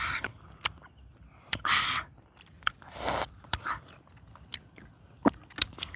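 People eating a spicy sour salad of wild passion fruit: scattered sharp chewing clicks and smacks, with three short hissing sounds about a second and a half apart.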